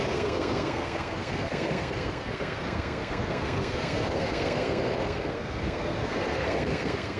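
Sea waves washing onto the shore, swelling and easing gently, with wind rumbling on the microphone.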